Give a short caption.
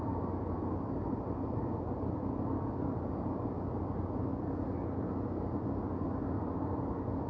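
Steady low rumble of city ambience with a constant hum running through it.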